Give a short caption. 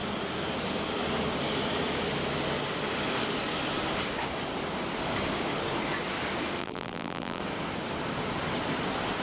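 Airbus A350-900 jet airliner taxiing, its Rolls-Royce Trent XWB turbofans running at low taxi power with a steady jet noise.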